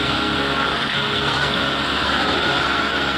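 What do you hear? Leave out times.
Motorcycle engines idling and running slowly in a group, a trike's engine among them close by, making a steady engine drone.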